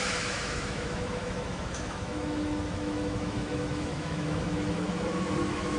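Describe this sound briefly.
Paris Métro train moving out along the platform.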